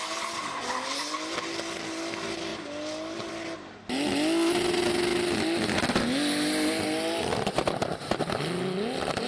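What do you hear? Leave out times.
Turbocharged BMW E46 drift car revving hard over and over while sliding, its engine pitch climbing, holding and dropping again and again, with tyres skidding and squealing on the tarmac.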